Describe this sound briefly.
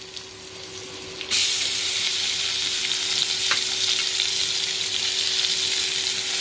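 Sliced onions hitting hot coconut oil in a cast-iron kadai.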